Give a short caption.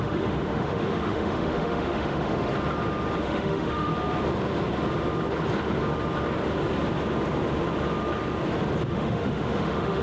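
Steady rumble of construction-site machinery, with wind on the microphone.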